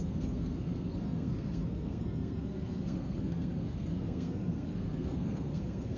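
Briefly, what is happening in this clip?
Steady, loud low rumble of a jet airliner's cabin in flight, unchanging throughout, with a few faint clicks.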